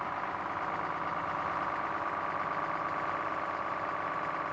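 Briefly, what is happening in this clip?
Scania 82H truck's diesel engine running steadily while it powers the truck-mounted loader crane.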